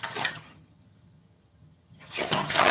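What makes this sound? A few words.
paper bag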